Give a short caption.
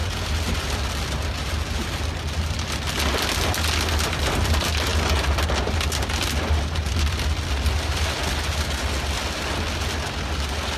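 Heavy rain falling on a car's roof and windshield, heard from inside the cabin over the low hum of the engine and road.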